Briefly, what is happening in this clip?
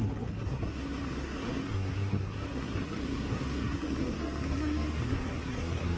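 Yamaha motorcycle engine running under way.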